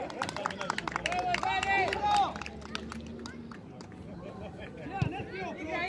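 High-pitched children's voices shouting on an outdoor football pitch, loudest in the first two and a half seconds, with a rapid patter of sharp clicks over them. Quieter for a couple of seconds, then more shouting near the end.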